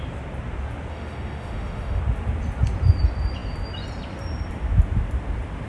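Outdoor ambience: a steady rushing hiss with low gusty thumps, and short high bird chirps near the start, then a thin, high whistled bird call around the middle.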